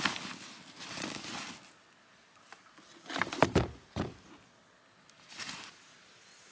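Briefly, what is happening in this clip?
Rustling and knocking of hiking gear being handled in an SUV's cargo area, in four short bursts.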